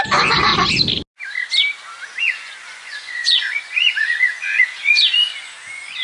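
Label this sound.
rooster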